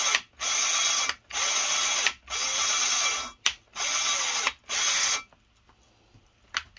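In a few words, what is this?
electric drill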